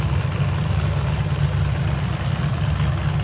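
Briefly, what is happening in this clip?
Demolition derby trucks' engines idling in a steady low rumble.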